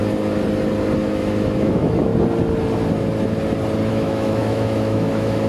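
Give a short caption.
Motorboat engine running steadily, a droning note with wind noise on the microphone.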